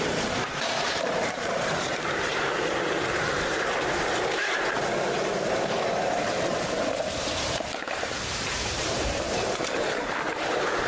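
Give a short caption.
Skateboard wheels rolling steadily over smooth concrete.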